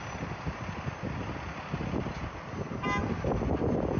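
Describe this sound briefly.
Uneven gusty rumble of vehicle and outdoor noise.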